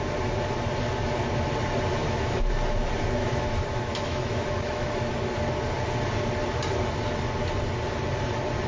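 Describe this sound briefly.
Steady mechanical hum with a low rumble and several fixed tones, like a kitchen appliance or fan running.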